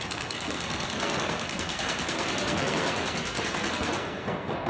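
Paintball marker firing a rapid, even stream of shots. The fire thins to a few scattered shots about four seconds in.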